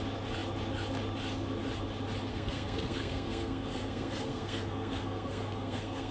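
Grooming brush raking repeatedly through a shiba inu's thick shedding undercoat, about two to three scratchy strokes a second, over a steady low hum.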